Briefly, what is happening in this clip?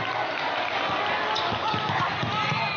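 Basketball game sound in a gymnasium: a basketball bouncing on the hardwood floor amid indistinct crowd and player voices.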